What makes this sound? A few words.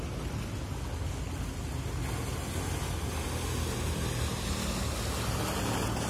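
boat engine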